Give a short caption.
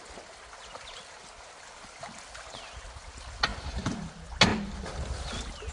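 Water trickling and flowing through a partly blocked culvert, broken by irregular splashes and sharp knocks as sticks are pulled out of a beaver dam by hand and with a rake.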